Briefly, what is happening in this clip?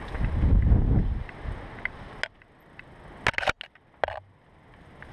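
Mountain bike rolling fast over rough dirt singletrack, with wind buffeting the microphone and the bike rattling over the bumps.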